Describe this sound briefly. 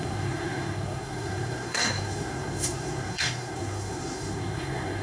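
A utensil clicking against a honey jar as honey is worked out of it into a cored apple.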